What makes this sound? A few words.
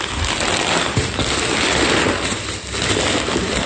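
plastic wrapping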